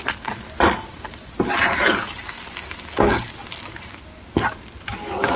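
Wooden spatula stirring thick rava kesari in a pan, with scraping, a light sizzle and about four sharp knocks of the spatula against the pan. The kesari has cooked down to the stage where it gathers into a mass without sticking to the bottom.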